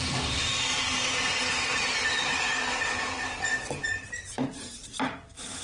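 Table saw winding down after a cut through a wooden gear blank, its whine falling steadily in pitch as the noise fades. A few sharp knocks follow near the end.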